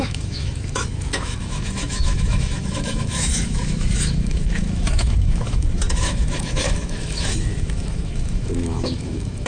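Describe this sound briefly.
Metal spatula scraping and tapping on a flat griddle where a rainbow pancake is cooking, with a faint sizzle and a run of sharp metallic clicks and scrapes.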